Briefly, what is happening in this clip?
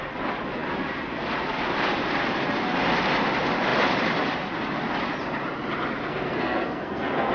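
Jet noise from Blue Angels F/A-18 Hornets flying past.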